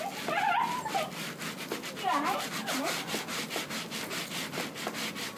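Dogs whining in a few short cries that rise and fall in pitch, over a fast, regular scratchy noise.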